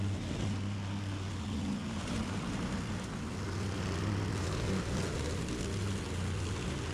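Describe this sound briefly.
Honda petrol walk-behind lawn mower running steadily at working speed as it cuts grass, an even engine hum with little change in pitch.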